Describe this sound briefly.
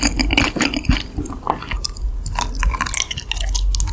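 Close-miked crunching bites and chewing of a crisp bread stick and honeycomb, the wax comb giving softer, sticky chews. A neighbour's piano plays faintly underneath for much of the time.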